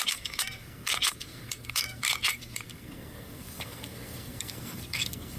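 Metallic clicks and clinks from handling a Glock 20 pistol, about a dozen sharp ones in under three seconds, a few ringing briefly, then only a low steady background.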